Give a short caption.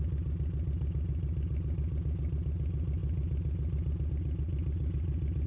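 Yamaha Road Star 1600's V-twin engine started through a Danmoto Highwayman stainless 2-into-1 exhaust.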